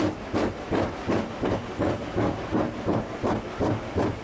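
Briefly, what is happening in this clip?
China Railways JS class 2-8-2 steam locomotive working hard while hauling a long train.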